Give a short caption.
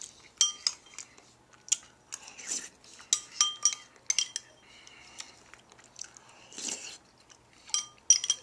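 A fork clinking and scraping against the dish as canned ravioli is eaten, in repeated sharp clinks that come in clusters, with chewing in between.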